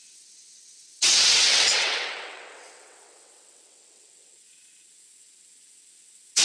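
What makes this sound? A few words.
rifle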